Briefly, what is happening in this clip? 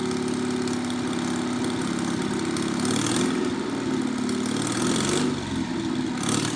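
Citroën 2CV air-cooled flat-twin engine on a home-built motorbike being started with starting fluid.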